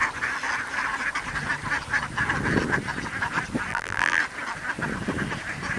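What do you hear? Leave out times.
A large flock of domestic ducks quacking all together, a dense unbroken chatter of overlapping calls.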